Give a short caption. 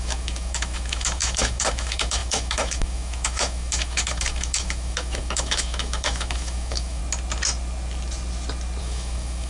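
Typing on a computer keyboard: irregular runs of keystrokes with short pauses, over a steady low hum.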